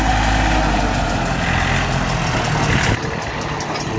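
John Deere 790 compact tractor's three-cylinder diesel running steadily with its rotary cutter engaged. About three seconds in the sound drops abruptly to a quieter, lighter engine note.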